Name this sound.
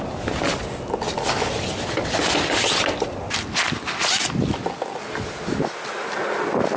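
footsteps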